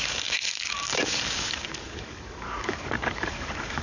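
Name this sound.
rustling, insect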